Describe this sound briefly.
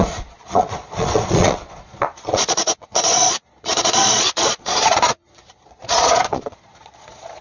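Wood being worked by hand: sandpaper rubbing and rasping along plywood edges in short runs that start and stop abruptly.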